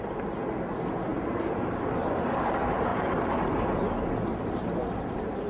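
Busy street noise of traffic and passers-by, swelling about halfway through as if a vehicle goes by, then easing off.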